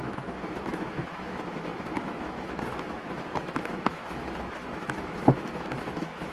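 A plastic spatula stirring and folding a ground pork, carrot and flour mixture in a stainless steel pot: soft wet scraping with scattered sharp clicks where the spatula knocks the metal.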